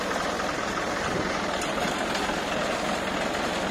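Tractor diesel engine running steadily at close range while working a reaper-binder through a wheat crop, with a few faint ticks over the even engine noise.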